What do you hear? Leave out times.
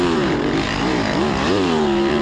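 Motocross dirt bike engine heard from an onboard camera, revving hard and rising and falling in pitch again and again as the rider opens the throttle and rolls off through the track's sections.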